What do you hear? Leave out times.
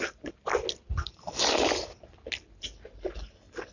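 A person chewing and crunching food close to the microphone, with many short wet mouth clicks and smacks, as she eats rice and curry by hand.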